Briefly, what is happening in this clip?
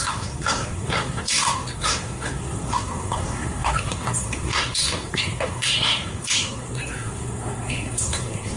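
A person biting and chewing fried satay pork spare ribs with the mouth close to the microphone: irregular sharp clicks and smacks.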